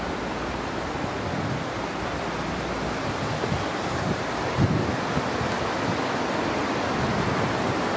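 Steady rush of a rocky mountain river, the Noro River, flowing below a bridge, with a few soft low thumps around the middle.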